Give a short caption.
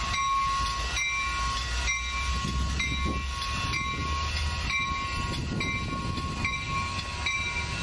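Metra diesel commuter train of bilevel gallery cars passing close by, its wheels and cars rumbling steadily over the rails. Grade-crossing warning bells ding at an even beat throughout.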